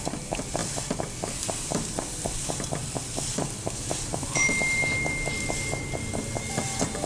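A spatula stirring chopped radish leaves, radish and moong dal in a non-stick pan: a steady run of light clicks and taps against the pan, several a second. A faint steady high tone joins about four and a half seconds in.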